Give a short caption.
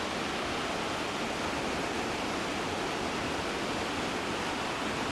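Muddy floodwater of the Reque River spilling over a river intake weir and churning white below it: a steady, loud rush of falling water from a river in summer flood.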